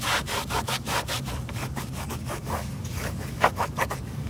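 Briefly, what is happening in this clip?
Microfiber towel rubbing back and forth over a car's interior door panel damp with all-purpose cleaner.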